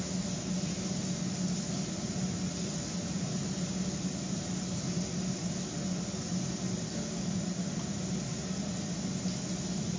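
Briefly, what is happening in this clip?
Kitchen cooking noise: a loud steady roar with a low hum and hiss.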